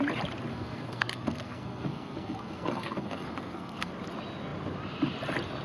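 Double-bladed kayak paddle dipping into calm river water: light splashes and drips from the blades as they enter and leave the water, with a few louder splashes near the end.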